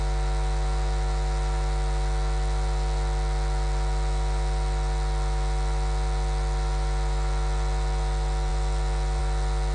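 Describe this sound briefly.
Steady electrical mains hum with a stack of higher overtones, holding at one even level. The live studio feed has lost its programme sound, leaving only the hum.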